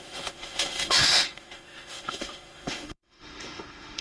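Steel cookware clinking and clattering: a few light metal clicks and one louder clatter about a second in. The sound drops out for a moment about three seconds in, then a quieter background follows.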